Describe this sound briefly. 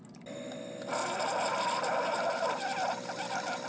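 Single-serve coffee brewer making a cup: a few light clicks and knocks.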